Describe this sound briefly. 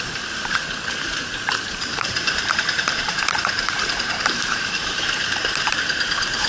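Rain pattering on the camera: a steady hiss with many irregular sharp drop clicks.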